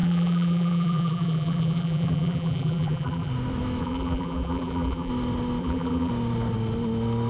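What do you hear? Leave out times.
Motorcycle engine at speed under a steady rush of wind, recorded from the rider's position.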